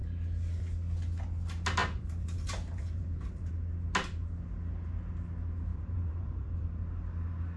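A few knocks and clicks of hand tools being handled against wooden wall studs while measuring and marking, the sharpest about four seconds in, over a steady low hum.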